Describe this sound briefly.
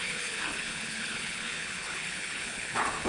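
Steady hiss and hum of plastic injection-moulding machines running on a factory floor.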